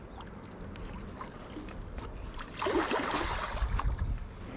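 A large hooked trout splashing and thrashing at the surface of the water near the bank, a noisy burst starting about two and a half seconds in and lasting over a second.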